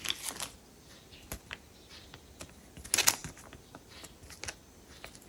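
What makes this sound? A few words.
plastic packet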